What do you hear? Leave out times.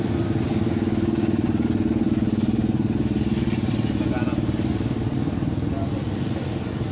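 An engine running steadily, with light clicks from pliers and wires being handled.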